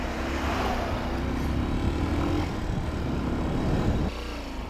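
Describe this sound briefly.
Road traffic heard from a moving motorcycle.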